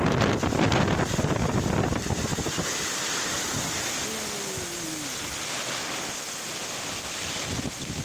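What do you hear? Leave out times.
Heavy tropical downpour with wind: a steady dense rush of rain.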